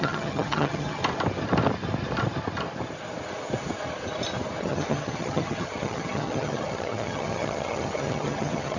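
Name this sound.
lathe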